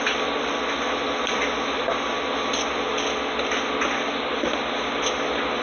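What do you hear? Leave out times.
Scattered light clicks and taps, a few sharper than the rest, as hands work over an RC10GT truck's chassis before its engine is started, against a steady background hum. The engine is not yet running.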